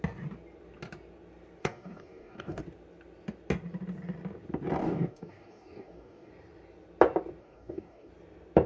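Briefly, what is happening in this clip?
Glass and plastic condiment bottles and jars knocking and clinking as they are picked up and set down on a kitchen counter, in scattered, irregular knocks over a faint steady hum.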